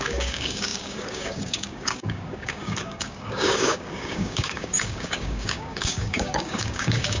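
Close-miked eating: chewing and mouth smacks on a mouthful of braised 13-day fertilized egg (huozhuzi), with small crackles of eggshell being peeled by plastic-gloved fingers and a brief wet slurping sound about halfway through.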